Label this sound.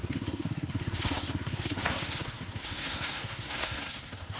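engine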